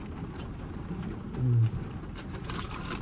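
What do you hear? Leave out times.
Snack-bag crinkling and chewing, with a few short, low hummed "mm" sounds of someone tasting.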